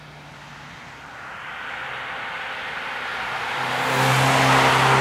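A Mercedes-Benz CLA 250's 2.0-litre turbocharged four-cylinder engine and tyres as the car approaches on a wet road, growing steadily louder. The engine keeps a steady note under a rising hiss of tyres on wet asphalt. The sound cuts off suddenly just before the end.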